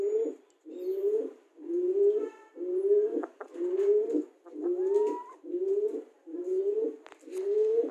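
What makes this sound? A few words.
pigeon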